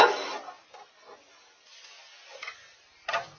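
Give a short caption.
Hand saw cutting through a wooden board: repeated back-and-forth strokes in runs with short pauses.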